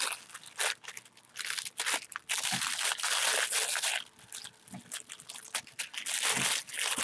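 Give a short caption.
Paper packet and tissue paper crinkling and rustling in irregular bursts as hands turn it over and work at its taped closure.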